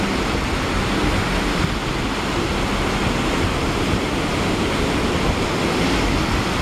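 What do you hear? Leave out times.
Shallow surf washing up and back over wet sand at the water's edge, a steady wash with gentle swells, with wind buffeting the microphone.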